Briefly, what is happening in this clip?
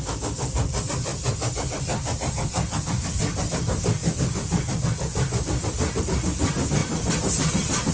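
A vehicle engine idling close by, a steady, rapid, even clatter with a high hiss over it. The likely source is the light truck parked right behind the sign.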